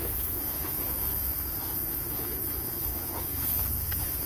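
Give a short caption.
Steady high-pitched chorus of meadow insects, with a low rumble underneath.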